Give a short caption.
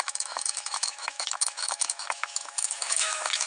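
Irregular metallic clicking and clinking from a wrench turning the nut of a crankshaft installer tool, drawing the crankshaft into the bearing of the small crankcase half that did not seat on its own.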